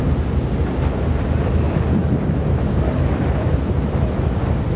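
Wind buffeting the microphone on a ferry's open deck: a steady low rumble with no separate events.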